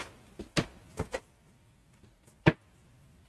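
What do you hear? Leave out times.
Scattered light clicks and knocks, about ten spread over the stretch, as small items are picked up and set down on a workbench.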